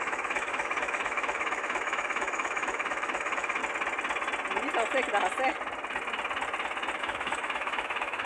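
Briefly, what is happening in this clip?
Small farm tractor's engine running with a steady knocking clatter.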